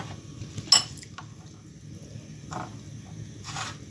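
A metal spoon handled in a glass bowl of warm milk: a sharp tap about a second in, then two faint brief scrapes.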